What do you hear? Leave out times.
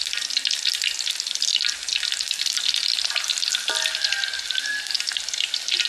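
Batter-coated chicken legs deep-frying in hot oil in a steel wok.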